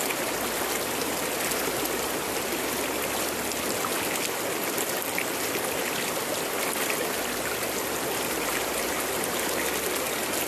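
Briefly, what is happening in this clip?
Fast-flowing river rushing over rocks, a steady, unbroken rush of water.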